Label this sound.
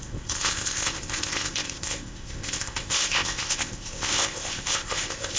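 plastic wrapper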